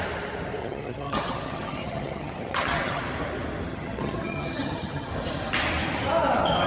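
Badminton rackets hitting a shuttlecock in a doubles rally: four sharp hits about a second and a half apart, the second the loudest and the third faint.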